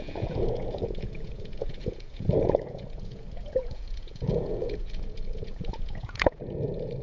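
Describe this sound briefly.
Muffled underwater sound through an action camera's waterproof housing: water rushing and gurgling past the housing in uneven surges as a spearfisher swims with a speared fish.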